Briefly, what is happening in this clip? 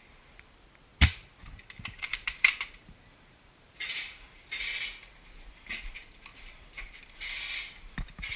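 Scattered clicks, knocks and short rustles from handling an airsoft sniper rifle and gear at close range.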